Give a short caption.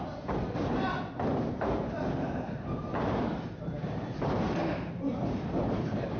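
Repeated thuds of bodies landing on a wrestling ring's mat, with voices shouting.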